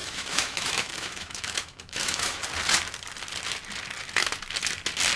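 Clear plastic protective film on a diamond painting canvas crinkling and crackling irregularly as it is pressed and smoothed flat by hand.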